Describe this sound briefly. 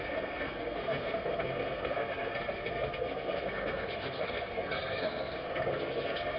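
Red fox eating from a shallow feeding dish: faint steady clicking of chewing over a constant low hum.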